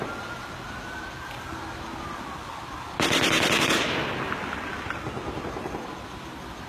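Long burst of rapid automatic-sounding gunfire, many shots a second for about a second, near the middle; quieter rapid shots crackle before and after it, and a siren wails faintly in the first half.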